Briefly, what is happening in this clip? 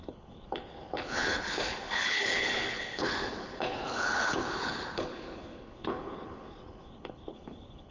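Crickets chirping steadily at night, with scattered footsteps on pavement.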